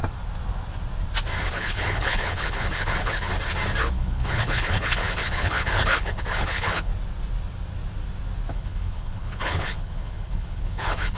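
Steel slick blade rubbed back and forth on abrasive paper laid over a flat stone, lapping the back flat: several long scratchy strokes with short pauses between them.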